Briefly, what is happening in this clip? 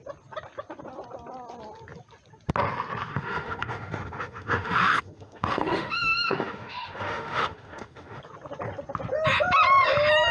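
Bantam roosters crowing.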